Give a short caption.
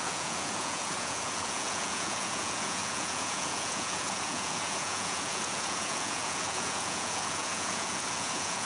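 Steady rushing of a mountain stream.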